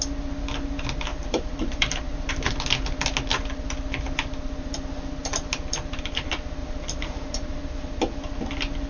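Computer keyboard and mouse clicking in irregular, scattered runs over a steady low hum.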